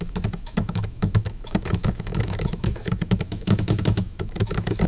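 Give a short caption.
Rapid, continuous typing on a low-profile computer keyboard.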